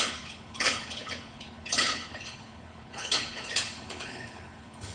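A metal utensil clinking against a cooking pot about five times, each strike ringing briefly, over a steady low hum.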